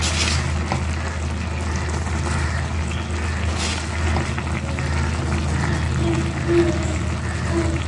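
Watery sprouted-moong and potato usal simmering in a kadhai: a faint steady bubbling over a constant low hum, with a couple of short soft ticks.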